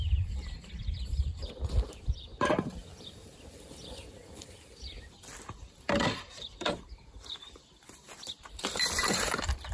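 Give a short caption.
A wooden chopping board is handled and set down on a wooden table. There are a few sharp knocks.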